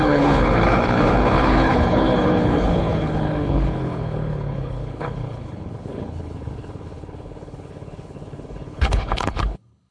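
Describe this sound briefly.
Motorcycle engine running on the move.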